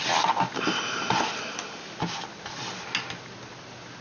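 Light rustling and a few soft clicks as pieces of card stock are slid and squared on a paper trimmer, fading to near quiet in the last second or so.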